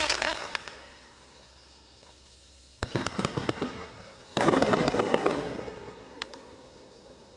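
Winda Wishing Star II consumer fireworks cake firing. A dense burst of crackling opens, then comes a lull of about two seconds. A volley of sharp reports follows about two and a half seconds in, then another loud burst about four seconds in that fades away, with a few stray pops near the end.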